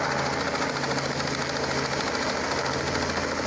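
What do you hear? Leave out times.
Small helicopter flying in low and closing in.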